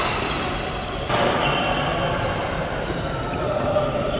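Badminton doubles play: sneakers squeaking on the court floor in short high chirps, and a racket striking the shuttlecock with a sharp crack about four seconds in.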